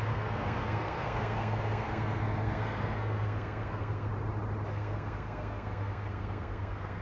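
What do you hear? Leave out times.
A Czech-built ChS7 electric locomotive hauling a passenger train on the approach: a steady rumble with a constant low hum underneath.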